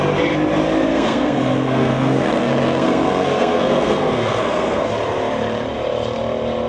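Muscle car engines running loud on the drag strip, several engine pitches shifting up and down.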